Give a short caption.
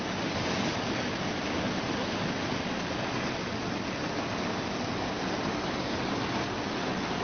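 Small waterfall pouring into a shallow pool: a steady rush and splash of falling water.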